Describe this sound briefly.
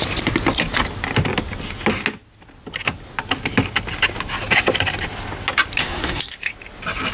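Hard plastic dashboard trim and the instrument cluster housing of a Mercedes-Benz W202 C-Class clicking, rattling and scraping as they are pried with a small screwdriver and worked loose from their retaining tabs. There are many quick irregular clicks over rubbing and handling noise, broken by two short near-silent gaps.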